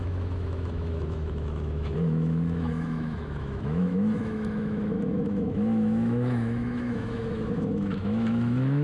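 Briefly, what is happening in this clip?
Home-built buggy's turbocharged engine running hard.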